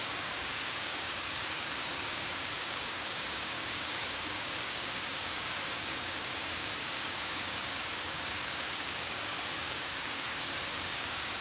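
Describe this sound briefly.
Water pouring over an overflowing dam spillway and falling into the pool below: a steady rushing.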